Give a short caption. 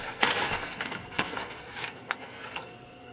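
Large brown paper takeout bag crinkling and rustling as a hand rummages inside it.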